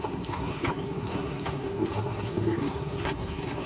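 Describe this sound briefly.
A cow being milked by hand.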